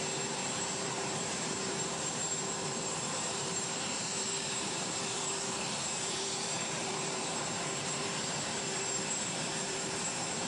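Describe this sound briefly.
Steady whine and rush of aircraft turbines running at idle, with a high continuous whine and a low hum that pulses on and off at an even rate.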